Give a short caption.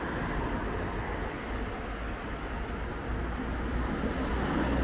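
Street traffic.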